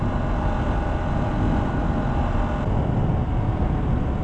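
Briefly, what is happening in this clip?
Motorcycle cruising steadily at about 60 km/h: heavy wind rumble on the rider's microphone over a faint, even engine drone.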